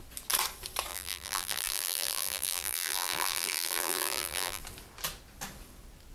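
Foil wrapper of a trading-card pack being torn open and crinkled, a dense crackling that builds for about four seconds with a sharp rip about three seconds in, then dies away as the cards are slid out.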